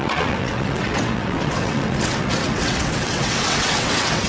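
Steady kitchen background noise with a low hum, two light clicks near the start, and faint rustling of a plastic piping bag being handled near the end.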